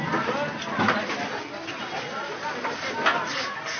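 Indistinct voices of several onlookers talking and calling out, without clear words.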